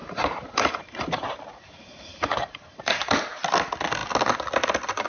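Cardboard advent calendar door being torn open along its perforations: a few scattered clicks, a pause, then about three seconds in a sharp crack followed by dense crackling of cardboard and the plastic tray inside.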